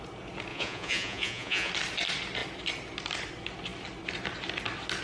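Paper envelope and letter handled by hand, crinkling and rustling in a run of short, sharp crackles as it is opened and unfolded.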